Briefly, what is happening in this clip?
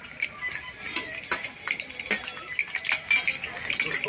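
Steel slotted skimmer scraping and clinking against a kadai, stirring onions, capsicum and garlic frying in oil, with a steady sizzle underneath.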